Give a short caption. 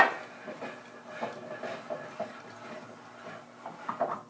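Wooden leg vise being set up: the metal-shanked stop pin clicking and knocking against and into the holes of the wooden parallel guide.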